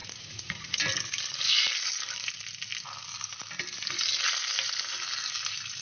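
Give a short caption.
Almonds and chicken fillets frying in oil in a stainless steel pot.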